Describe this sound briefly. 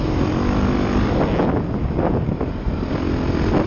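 2016 Suzuki RM-Z450 dirt bike's single-cylinder four-stroke engine revving hard and changing pitch as it is ridden around a motocross track, heard from the rider's helmet.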